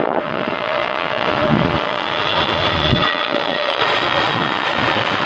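Jet airliner engines running with a loud, steady whine. Gusts of wind buffet the microphone now and then.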